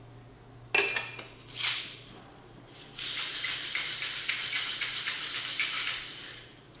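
Ice rattling fast and hard inside a metal cocktail shaker as it is shaken for about three seconds, then stopping. Two sharp clanks come about a second apart before the shaking starts.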